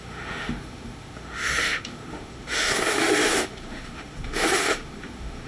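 A person slurping noodles from a bowl of soybean-paste noodle soup, four times. The second slurp, in the middle, is the loudest and lasts about a second.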